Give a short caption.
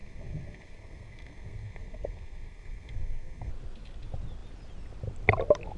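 Hand scraper working underwater on a fouled propeller shaft, many sharp clicks and scraping strokes heard muffled through water.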